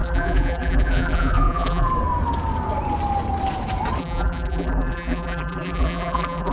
The carillion of the Saint Peter and Pavel Catedral at Vysehrad.
12 March 2011